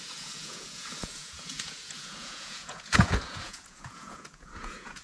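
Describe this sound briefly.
Two-stroke chainsaw cutting pine limbs up in a tree, revved up and down in about four bursts with the pitch sagging under load.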